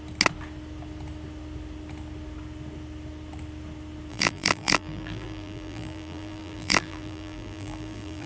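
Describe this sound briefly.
Computer mouse clicking.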